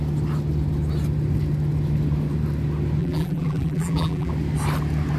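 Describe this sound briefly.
Muscovy ducks pecking scattered cracked corn off asphalt and from an open hand, a scatter of small sharp clicks.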